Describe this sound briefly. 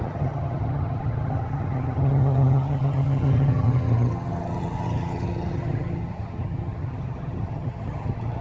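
Steady road traffic from a multi-lane road.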